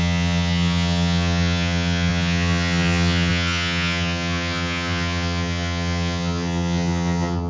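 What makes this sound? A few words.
truck burnout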